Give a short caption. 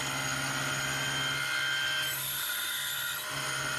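Band saw running and cutting a curved outline through a thick oak board.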